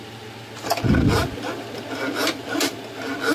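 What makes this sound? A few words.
printer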